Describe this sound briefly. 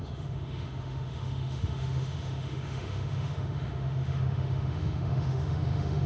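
EMD WDP-4D diesel locomotive hauling an express.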